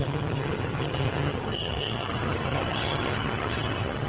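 A car engine running with a low steady hum that cuts off about one and a half seconds in, leaving road traffic noise with a few short high chirps.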